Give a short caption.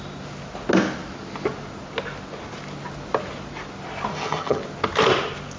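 Hard plastic air intake duct being pressed back into place in an engine bay: a series of sharp plastic knocks and clicks.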